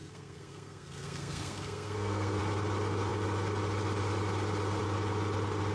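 Finn hydroseeder running while spraying slurry: a steady engine hum, faint at first, that turns loud about one and a half seconds in and holds steady.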